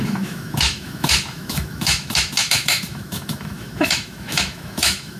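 Kitchen knife slicing through a cucumber, the blade knocking on a wooden cutting board in about a dozen sharp, unevenly spaced taps.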